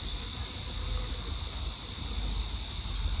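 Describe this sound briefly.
Field ambience: a steady high insect chorus under a low wind rumble on the microphone.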